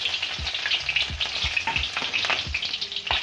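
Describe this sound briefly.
Chopped green chillies sizzling and crackling in hot oil in a kadhai.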